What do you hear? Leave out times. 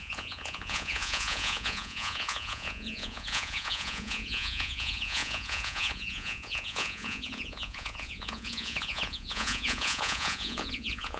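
A flock of 23-day-old chicks cheeping continuously in rapid high peeps while feeding, with many quick clicks of beaks pecking at grain in the feed pan.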